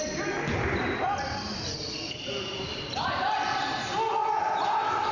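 Live indoor basketball game: the ball bouncing on the hardwood gym floor and players calling out, echoing in the hall. Several long, high squeals near the end, typical of sneakers on the court.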